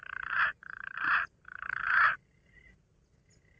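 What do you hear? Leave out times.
Warbling whistled calls in the manner of a green pigeon (punai).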